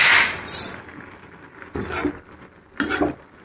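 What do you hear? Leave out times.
A steel spatula clattering and scraping in an iron kadhai while stirring noodles.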